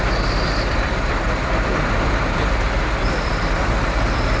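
Heavy diesel engine of a truck-mounted crane running steadily with a deep rumble, with a faint high whine coming and going.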